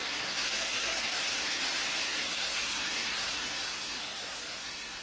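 A loud, steady rushing hiss, like escaping air or rushing water, over a faint steady low hum, slowly fading toward the end.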